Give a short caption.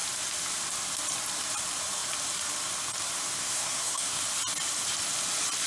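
Chopped onion, garlic and bay leaves frying gently in olive oil in a pan: a steady soft sizzle with a few faint pops, the onion sweating.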